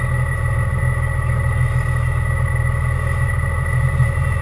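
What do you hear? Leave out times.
Off-road 4x4's engine running steadily as the rig crawls over rough trail ground.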